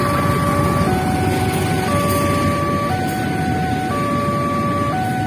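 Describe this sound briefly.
Railway level-crossing warning bell sounding a steady, repeating two-tone chime.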